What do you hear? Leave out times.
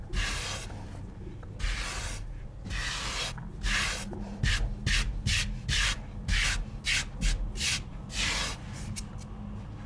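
Dry iron oxide pigment powder scraped and rubbed in repeated gritty strokes.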